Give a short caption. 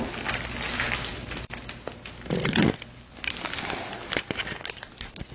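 Handling noise from the camera being picked up and moved: crackly rustling and scraping broken by a few sharp knocks.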